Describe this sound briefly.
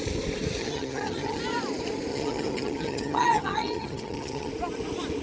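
A steady low drone.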